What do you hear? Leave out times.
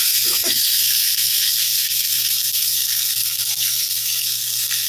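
Pork belly and tofu sizzling in a stainless steel pan.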